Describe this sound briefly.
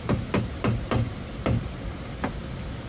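Hammer driving nails into bamboo and wooden boards.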